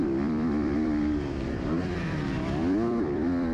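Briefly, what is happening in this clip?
KTM 250 SX-F single-cylinder four-stroke motocross engine, heard from on board the bike. It revs up and drops back again and again as the rider works the throttle and gears around the track.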